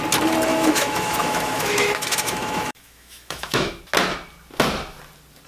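A large office printer running as it feeds out printed pages: a steady mechanical whir with many small clicks and short whining tones. It cuts off abruptly about two and a half seconds in, and four sharp knocks follow with pauses between them.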